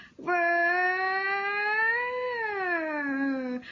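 A young girl's voice holding one long sung note without words: it rises slowly, then slides down in pitch and breaks off near the end.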